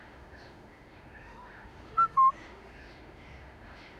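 A bird calls two short, loud, clear notes in quick succession about halfway through, the second slightly lower in pitch, over faint background bird chirping.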